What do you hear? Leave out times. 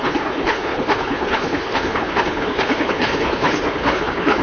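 Model train running along the track, its wheels clicking rapidly over the rail joints.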